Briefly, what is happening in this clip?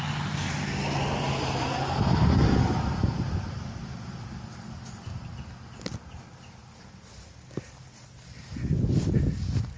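Road traffic going by on a highway: vehicles swell past and fade.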